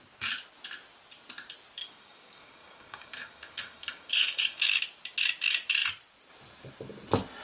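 Small steel fixture parts clicking and scraping against each other as they are handled and slid apart, with a quick run of metallic clicks in the middle and a single dull knock near the end.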